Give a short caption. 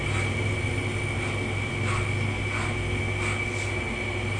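Corded electric hair clippers buzzing steadily while cutting hair.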